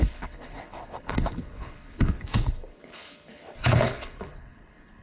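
A series of sharp knocks and thuds, the loudest about four seconds in, with quieter stretches between.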